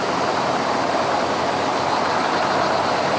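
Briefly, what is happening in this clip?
Summer meadow ambience: a steady rushing hiss of breeze through grass and trees.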